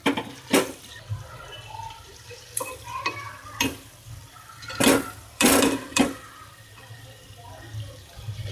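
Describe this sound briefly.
Spatula knocking and scraping against a kadai while stirring a vegetable mixture and tipping in boiled macaroni.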